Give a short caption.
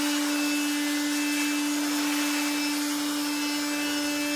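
A motor-driven machine starts up.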